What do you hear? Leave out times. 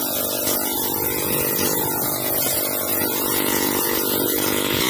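Small gasoline engine of a water pump running steadily, feeding a sluice box, with water splashing through it.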